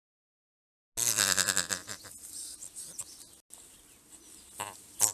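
Great bustard call recording: low, rough grunting that starts suddenly about a second in and fades, then a run of short, sharp grunts, several a second, near the end.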